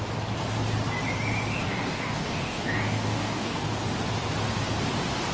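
Woodland ambience: a steady even hiss with a faint low hum underneath, and a few short, high bird chirps between about a half and two and a half seconds in.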